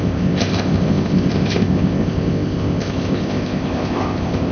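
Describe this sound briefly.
TFS tram running past at close range.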